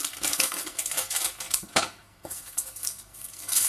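Wrapper of chocolate bars crinkling as the bars are unwrapped by hand, in irregular crackling handfuls with a short pause about halfway.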